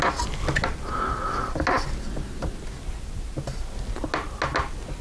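Light clicks and taps of fingers handling a wooden ship model while pressing a thin wooden moulding strip into place, a few scattered clicks with three close together near the end.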